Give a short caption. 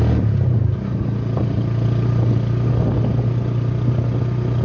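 Small motorcycle engine running under way, a steady low hum whose pitch rises as it speeds up, with three brief drops in the engine sound as it eases off.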